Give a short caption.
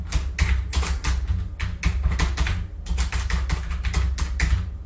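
Typing on a computer keyboard.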